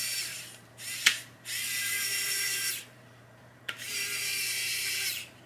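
Pen-style electric screwdriver whining in three short runs as it drives small screws, with a sharp click between the first two runs.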